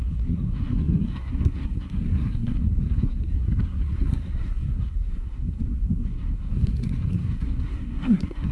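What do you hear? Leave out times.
Wind buffeting an action camera's microphone.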